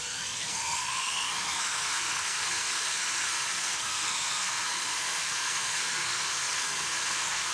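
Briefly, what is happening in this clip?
Electric drill spinning a small wooden base as a makeshift lathe while sandpaper is held against it: the motor's whine with the rasp of sanding.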